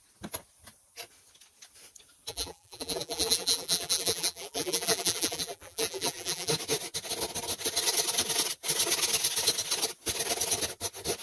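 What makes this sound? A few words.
handsaw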